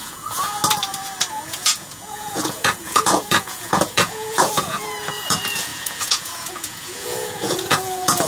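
Wooden stirring stick knocking and scraping against the sides of a blackened metal pot as rice is stirred, in irregular sharp clicks. Short pitched calls sound now and then in the background.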